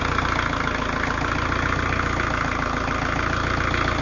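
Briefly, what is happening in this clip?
Thornycroft TK-50 marine diesel engine idling steadily.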